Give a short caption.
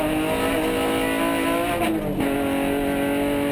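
Off-road race car's engine heard from inside the cabin: it idles.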